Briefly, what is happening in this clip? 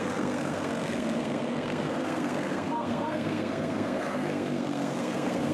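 Several quarter midget race cars' small single-cylinder Honda GX160 engines running at racing speed together, a loud steady buzzing drone.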